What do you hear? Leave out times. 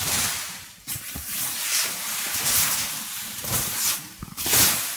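Snow being swept off a tent's nylon fabric.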